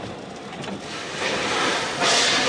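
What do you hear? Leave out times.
Tropical-storm wind and driving rain buffeting a vehicle.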